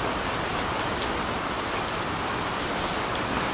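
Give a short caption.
Steady pouring rain: an even hiss with scattered sharper drop ticks.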